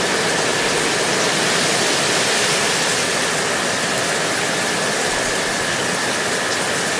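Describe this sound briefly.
Steady rain falling, an even hiss of rain with a faint steady high tone running under it.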